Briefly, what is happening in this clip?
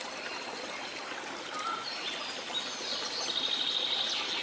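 Steady trickle of running water with birds chirping in several short spells.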